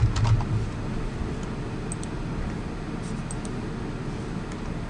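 Computer keyboard typing: a quick run of keystrokes in the first second, then a few scattered single clicks.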